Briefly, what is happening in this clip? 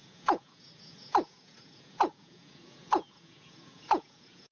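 Watercock calling.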